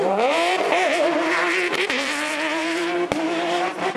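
Off-road rally buggy's engine revving hard as it accelerates out of a muddy corner, the pitch climbing and then stepping up and down as the gears change, with a hiss from the tyres on the loose dirt. Two sharp knocks near the end.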